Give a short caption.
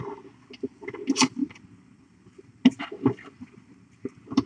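Kittens scuffling and wrestling on a fluffy bed: an irregular patter of small thumps, clicks and scratching.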